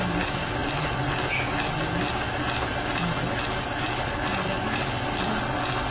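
Electric stand mixer running steadily, its wire whisk whipping cream in a stainless steel bowl, with a constant motor whir.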